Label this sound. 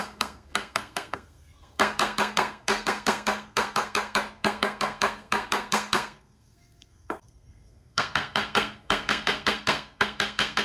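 hammer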